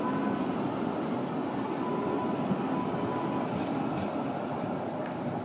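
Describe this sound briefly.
Articulated electric street tram passing close at low speed: a steady rumble of wheels on rail.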